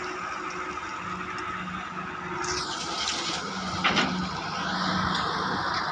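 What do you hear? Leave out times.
Wheeled excavator's diesel engine running steadily.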